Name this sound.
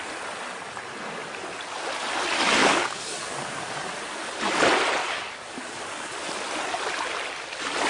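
sea waves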